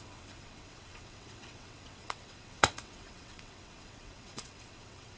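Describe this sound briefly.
Cat batting a small ball toy across a foam floor mat.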